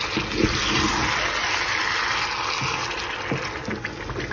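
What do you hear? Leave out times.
Raw chicken pieces being stirred into a wet onion masala in a frying pan with a wooden spatula.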